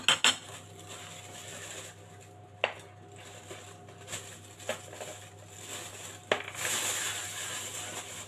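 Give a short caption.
Spatula scraping and knocking against a plastic mixing bowl as butter cookie dough is stirred: a few sharp knocks.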